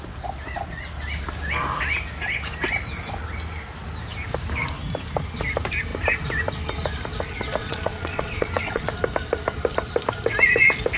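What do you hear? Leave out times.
Domestic fowl calling: ducks and chickens.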